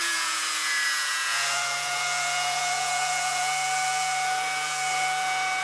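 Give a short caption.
Abrasive cut-off wheel cutting through metal pipe.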